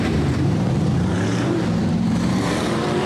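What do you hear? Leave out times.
Rock bouncer buggy's engine revving hard, its pitch climbing and falling with the throttle.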